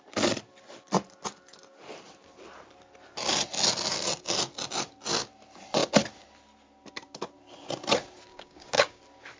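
Old wall-to-wall carpet and its pad being pulled up from a floor by hand: a run of scraping and ripping noises with sharp cracks scattered through, a longer tearing stretch near the middle, and the loudest crack a little after the middle.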